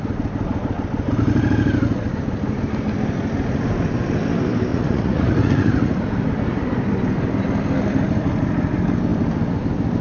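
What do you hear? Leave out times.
Cruiser motorcycle engine heard from the rider's seat with wind noise while riding slowly.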